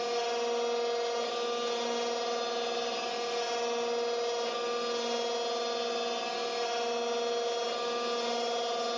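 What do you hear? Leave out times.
Kent surface grinder running under power: a steady, even electric-motor whine and hum with no change throughout.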